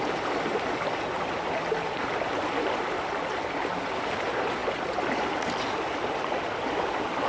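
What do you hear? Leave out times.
Small river flowing over stones: a steady, even rush of water throughout.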